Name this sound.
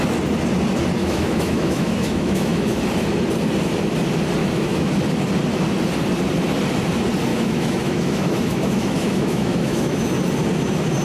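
freight train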